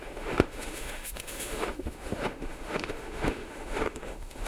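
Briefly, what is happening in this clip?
Shaved ice being bitten and chewed, a steady run of irregular crisp crunches picked up close on a clip-on microphone.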